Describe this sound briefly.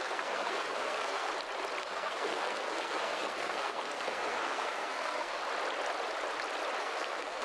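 Water rushing steadily, as from a stream or small rapids.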